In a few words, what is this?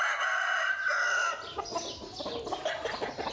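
rooster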